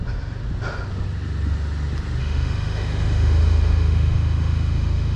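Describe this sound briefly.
A car engine running with a low, steady rumble.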